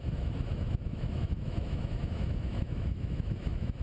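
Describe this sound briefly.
Steady rush of wind on the microphone over the rumble of longboard wheels rolling on asphalt, ridden fast downhill.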